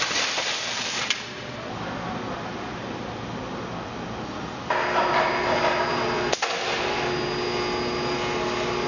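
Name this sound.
case sealer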